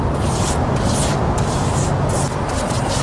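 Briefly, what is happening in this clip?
Bristle paintbrush stroking finish onto a turned wooden vase.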